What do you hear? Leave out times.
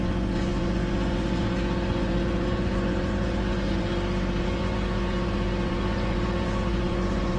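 Compact diesel tractor engine running steadily as the tractor drives along with a loaded front-loader bucket.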